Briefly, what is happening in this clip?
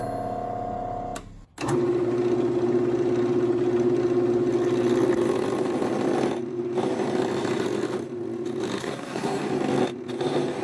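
Bench grinder running, with a steady ringing tone as a lathe gouge is sharpened on its wheel.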